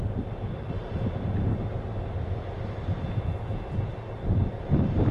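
Class 57 diesel locomotive running as it hauls a train slowly past, a steady low engine rumble with a faint high whine. About four seconds in, the noise grows louder and rougher.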